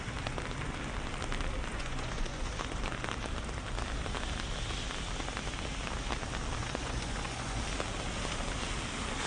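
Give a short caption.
Steady rain falling.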